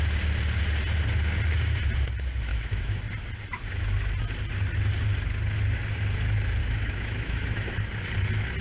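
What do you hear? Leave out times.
Racing kart engine running at speed, heard through an onboard camera with heavy low wind rumble.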